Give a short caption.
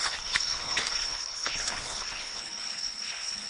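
Night insects keep up a steady high-pitched trill that drops out briefly a few times.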